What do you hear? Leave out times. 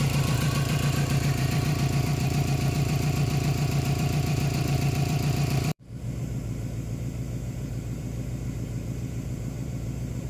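2001 Subaru Forester's turbocharged 2.0-litre flat-four idling steadily with an even, fast pulse.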